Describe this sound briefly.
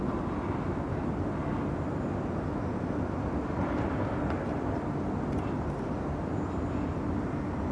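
Steady low outdoor background rumble with a faint hum and no distinct events.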